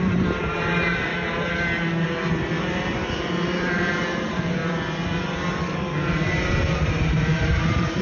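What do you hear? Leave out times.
Several racing go-kart engines buzzing as the karts run round the track.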